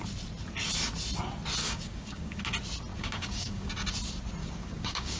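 Pen scratching on paper on a clipboard, drawing lines and small arrowheads: faint, a series of short strokes.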